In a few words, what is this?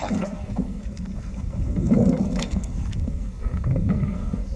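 canoe paddle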